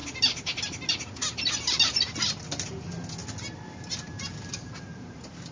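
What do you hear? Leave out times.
Zebra finches calling.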